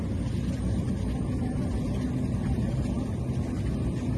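Steady, unbroken drone of an aircraft's engines heard from inside the cabin, with a deep, even hum.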